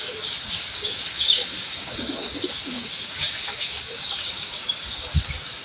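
Dove cooing in low, short phrases one and a half to two and a half seconds in, with small birds chirping now and then over a steady faint hiss. Near the end there is a single short low thump.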